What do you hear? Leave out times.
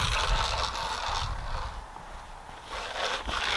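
Tape measure being pulled out to measure a long distance, a zipper-like scraping and rustling of the tape.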